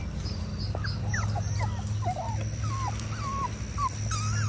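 Three-week-old Labrador puppies whimpering and squeaking: many short, high calls that bend in pitch. They start about half a second in and come thicker near the end, over a steady low hum.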